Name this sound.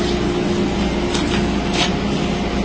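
machine hum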